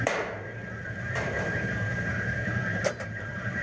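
A steady low drone with a thin, steady high tone over it, broken by three sharp knocks.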